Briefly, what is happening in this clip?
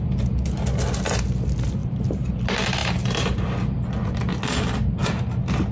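A bunch of metal keys on a key ring, with a car key fob, jingling and clinking as it is handled and put into a crocheted bag, heard as clusters of sharp metallic clicks and rattles over a steady low hum.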